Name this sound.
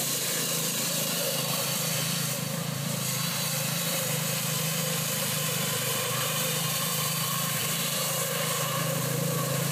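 snowmobile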